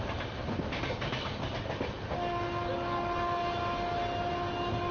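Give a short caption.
Train running along the rails.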